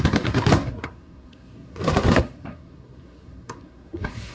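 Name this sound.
paper bag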